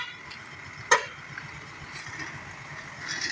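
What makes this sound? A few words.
truck horn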